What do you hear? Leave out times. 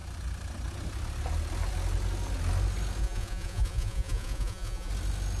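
JCB 3DX backhoe loader's diesel engine running under working load as it scoops rock with the front bucket and carries it. The engine's low rumble eases off and picks up again a few times.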